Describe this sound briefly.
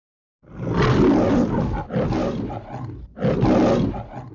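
A teenage boy yelling loudly at close range.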